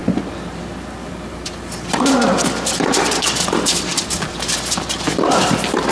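Doubles tennis rally on an indoor hard court: a ball bounce, then after a quiet couple of seconds a quick run of sharp racket strikes and ball bounces mixed with players' footsteps.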